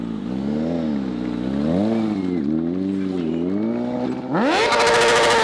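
Stunt motorcycle engine rising and falling in pitch as the throttle is worked through a wheelie. About four and a half seconds in it is revved sharply and held high with a rapid stutter for over a second, then drops off.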